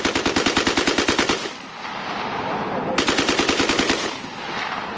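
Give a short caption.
A Browning M1917 water-cooled machine gun firing long bursts of automatic fire.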